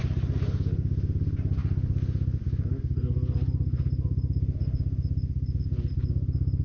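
An engine running steadily with an even low throb. A faint, rapidly pulsing high tone comes in about halfway through.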